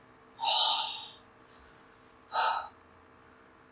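A man's breathing out heavily, twice: a longer breathy exhale about half a second in, then a shorter one near three seconds.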